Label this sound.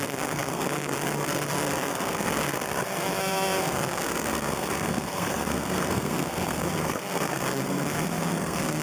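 drone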